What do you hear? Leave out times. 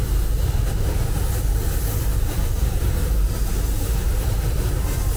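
Steady, loud, low-pitched mechanical rumble with an even hiss above it, unchanging throughout.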